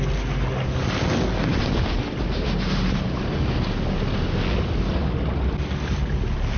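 Wind buffeting the microphone over sea waves washing against the shore, with a faint steady low hum underneath. A louder rush of wind or surf comes about one and a half seconds in.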